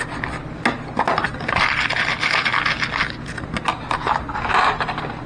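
A clear plastic bag of small copper crimp sleeves being handled: crinkling and rustling, with a few sharp clicks scattered through it, settling down near the end.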